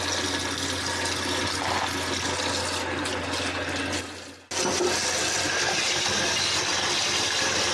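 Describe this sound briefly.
Kitchen tap water running into a sink during hand dishwashing.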